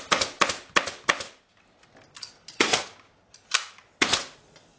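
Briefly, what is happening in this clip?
Pneumatic staple gun firing staples into a wooden chair's seat frame to fasten jute webbing.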